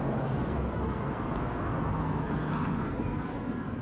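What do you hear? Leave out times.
Road traffic passing.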